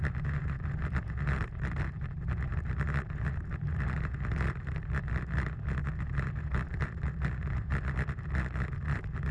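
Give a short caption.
Steady, loud wind rush buffeting a bike-mounted camera's microphone while cycling along a paved road.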